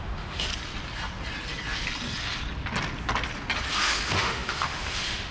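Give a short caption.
Roller hockey play: several sharp clacks of sticks and puck.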